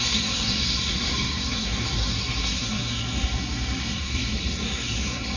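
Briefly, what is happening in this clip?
Steady buzzing hum of a small motor running without change.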